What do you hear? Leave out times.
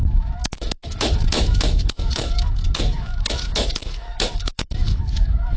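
Snow geese calling continuously, many short high honks overlapping.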